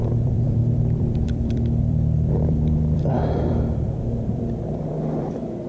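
Steady low drone of an engine running, made of several even tones, easing off near the end. A short rustle of handling about three seconds in, and a few faint ticks.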